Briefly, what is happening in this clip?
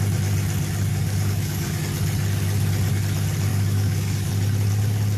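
Freshly rebuilt air-cooled Porsche 911 flat-six, enlarged from a 3.0 SC to 3.5 litres and fed by individual throttle bodies, firing up with a few sharp blips before settling into a steady idle.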